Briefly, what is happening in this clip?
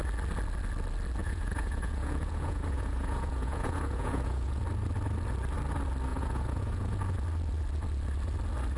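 Autocross car's engine running hard, heard from inside the stripped, roll-caged cabin as a loud, heavy low rumble.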